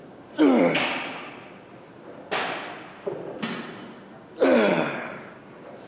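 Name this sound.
human breathing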